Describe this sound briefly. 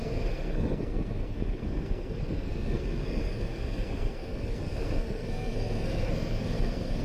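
Motorcycle running at road speed, heard from a camera mounted on the bike: a steady engine drone under wind and road noise, with irregular gusts of wind on the microphone.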